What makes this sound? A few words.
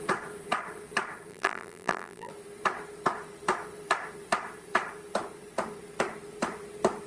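mallet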